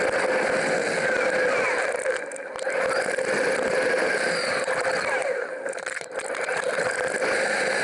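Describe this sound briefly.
Steady riding noise from a mountain bike on the move: wind rushing over the microphone and tyres rolling.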